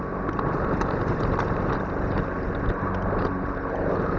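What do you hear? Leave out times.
Atlas 80V battery-powered self-propelled lawn mower running as it cuts grass: a steady motor-and-blade hum that wavers a little in pitch.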